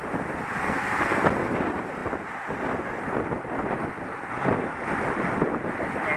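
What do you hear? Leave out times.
Wind rushing over a helmet camera's microphone while riding at speed in a bunched road-race field: a steady rush with a few brief louder gusts.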